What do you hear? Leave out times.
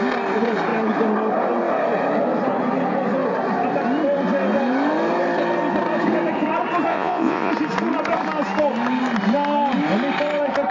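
Two drift cars' engines revving hard during a tandem drift, their pitch climbing and dropping over and over with the two engines overlapping.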